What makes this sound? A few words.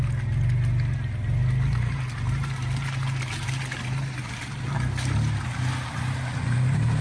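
car engine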